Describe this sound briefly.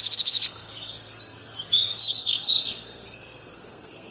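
Wild songbirds chirping and singing: a steady run of short, high calls and trills.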